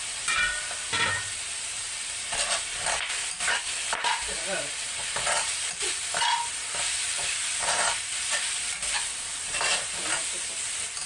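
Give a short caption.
Stir-frying in a wok: sliced pork, black fungus and bell peppers sizzle steadily in hot oil, with frequent clinks and scrapes of a metal spatula against the pan.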